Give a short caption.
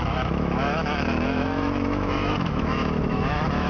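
Dirt bike engine running under load on a trail, its note rising and falling again and again with throttle and gear changes, close to the rider.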